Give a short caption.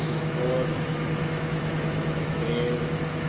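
A 500 kVA diesel generator set running steadily under load, a loud even drone.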